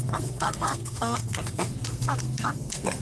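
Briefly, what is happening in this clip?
A flock of young chickens clucking while they peck mash from a hand-held cup, with many quick sharp taps of beaks on the cup.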